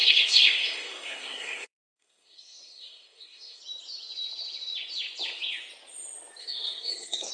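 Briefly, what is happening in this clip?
Silicone spatula scraping and spreading melted chocolate around silicone cupcake liners and a bowl.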